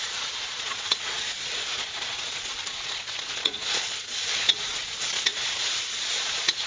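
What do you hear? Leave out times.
Rice vermicelli frying in a wok over low heat: a steady sizzling hiss, broken by scattered light clicks and scrapes as long chopsticks toss the noodles against the wok.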